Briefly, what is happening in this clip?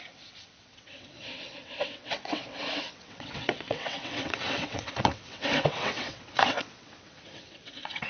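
Hands handling card packaging in a cardboard shipping box.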